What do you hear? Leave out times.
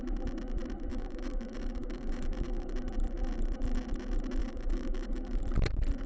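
A loud engine running at a steady speed throughout, over a heavy low rumble.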